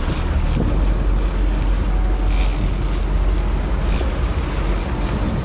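Sportfishing boat's engines running with a steady low rumble, water washing past the hull. A faint thin high whine comes and goes twice.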